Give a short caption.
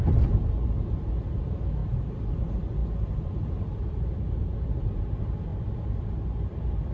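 Car cabin road noise: a steady low rumble of tyres and engine while driving, broken by about five brief thumps.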